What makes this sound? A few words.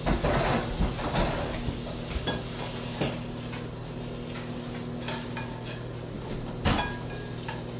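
dishes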